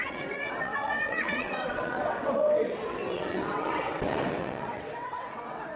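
A group of people chattering and calling out, with one sharp firecracker bang about four seconds in that trails off over about a second.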